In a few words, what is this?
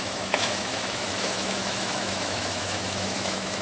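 stirring pot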